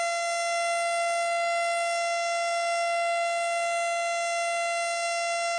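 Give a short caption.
Federal Signal STH-10 outdoor warning siren sounding its steady alert signal.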